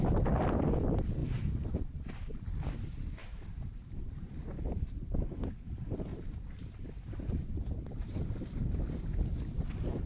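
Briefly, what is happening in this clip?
Wind blowing on the microphone.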